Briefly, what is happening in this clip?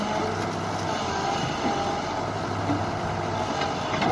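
Kobelco SK120 hydraulic excavator's diesel engine working steadily under load while the machine is bogged in deep mud and hauls itself out with its boom and bucket.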